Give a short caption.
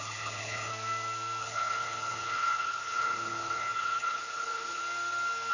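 Pneumatic palm sander with 180-grit paper sanding curb rash off the aluminum lip of an alloy wheel.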